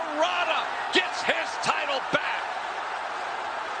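Boxing arena crowd noise after a TKO stoppage: a steady roar of cheering, with excited shouting voices and several sharp bangs or claps in the first two and a half seconds, then only the even crowd roar.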